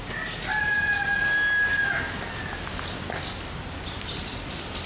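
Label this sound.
animal call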